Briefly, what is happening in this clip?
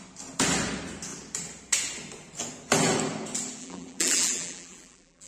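Cardboard box and packaging of a split air conditioner's outdoor condenser unit being opened and handled.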